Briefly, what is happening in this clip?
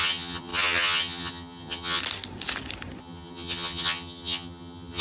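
Dried, crispy crust of an iceberg slime cracking and crinkling under pressing fingers, a quick run of sharp crackles and crunches.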